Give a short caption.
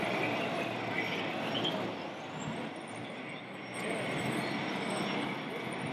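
Steady din of a crowded hall: people chattering over the running noise of model vehicles, with a few brief high squeaks.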